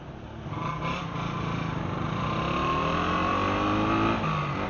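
Honda CG Fan 125's single-cylinder engine pulling away from a stop, its revs rising and then dropping about four seconds in as it shifts up a gear.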